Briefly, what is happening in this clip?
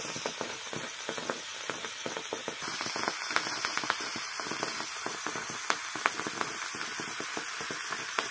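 Charcoal burning in molten potassium nitrate in a glass test tube: a steady hiss with frequent sharp crackles and pops.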